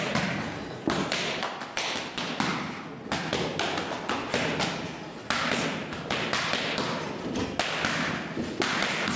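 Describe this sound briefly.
Boxing gloves striking focus mitts, sharp smacks in quick flurries of punches with short breaks between.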